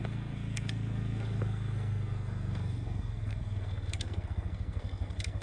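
Adventure motorcycle engine idling: a steady low hum that turns into a fast, even putter about halfway through, with a few light clicks over it.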